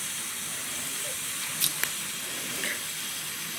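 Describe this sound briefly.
Lawn sprinkler on a garden hose spraying water: a steady hiss.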